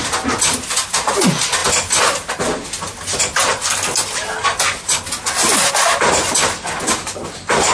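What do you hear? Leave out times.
Wooden boards knocking and clattering against each other and the rack as lumber is pulled out and sorted, in irregular clusters of knocks, with a few short squeaks that drop in pitch.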